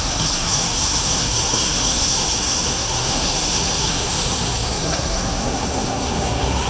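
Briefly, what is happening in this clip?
Steady outdoor background noise of road traffic with a low rumble, with no distinct events.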